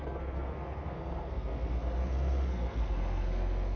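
Mercedes-Benz Sprinter ambulance van's engine running as it drives slowly past close by, a low rumble that grows loudest near the end as the van draws alongside.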